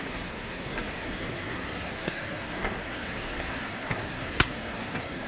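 Footsteps on a dirt and stone forest path: a sharp step sound every second or so, unevenly spaced, over a steady hiss.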